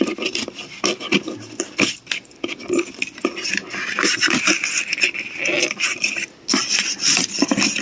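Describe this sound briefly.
Cardboard toy box and its plastic packaging being handled and opened.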